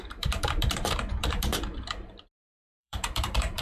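Fast typing on a computer keyboard: a dense run of key clicks that stops dead for about half a second past the middle, then starts again.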